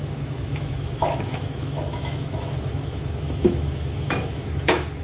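Wooden spatula stirring soup in an iron kadhai, knocking sharply against the pan a few times, over a steady low hum.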